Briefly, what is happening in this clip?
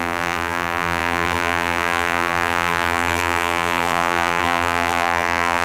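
Steady wash of sea water and wind, with a low hum underneath.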